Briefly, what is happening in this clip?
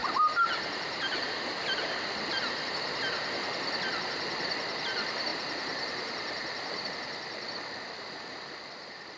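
Evening insect chorus, a steady shrill trilling.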